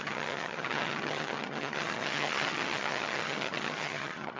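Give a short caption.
Boeing 737-800's CFM56 jet engines running as the airliner rolls along the runway.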